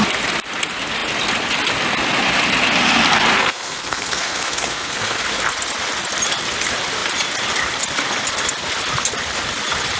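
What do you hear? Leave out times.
Hail pouring down, a dense steady clatter of hailstones striking pavement and cars.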